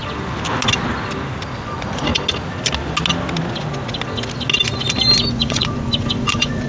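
Torque wrench and socket tightening a car's wheel lug nuts: sharp metallic clicks and clinks, spaced irregularly about a second or two apart, with a quick cluster of them about four and a half seconds in.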